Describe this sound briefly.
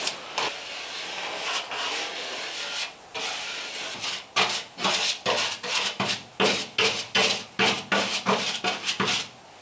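A paintbrush scrubbing rust converter into the seams of a bare steel car floor pan.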